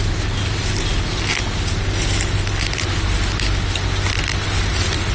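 A hand-held root-remover weeding tool working at a dandelion in the soil, giving about five short scrapes and crackles spread over a few seconds, above a low steady rumble.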